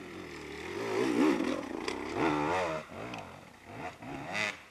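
Enduro dirt bike engine revving hard under load on a steep hillclimb, the pitch rising and falling repeatedly as the throttle is worked in surges. The engine sound cuts off shortly before the end.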